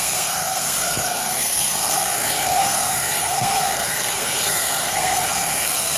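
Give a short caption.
A 3-in-1 hot air brush (hair dryer brush) running steadily as it is drawn through hair: a constant hiss of blown air over a faintly wavering motor hum. A few brief clicks sound here and there.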